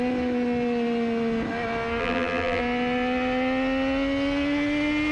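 Motorcycle engine heard from on the bike at speed, its note holding steady and slowly rising in pitch as it pulls, over a rush of wind on the microphone.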